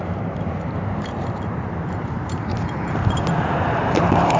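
Handling noise on a phone being carried about: rustling with scattered small clicks, louder in the last two seconds, with a couple of sharp knocks shortly before the end.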